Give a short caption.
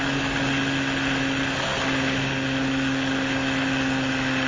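Motor and propeller of a radio-controlled model aircraft heard from its onboard camera, running at a nearly steady pitch with a strong hum, over the rush of wind on the microphone.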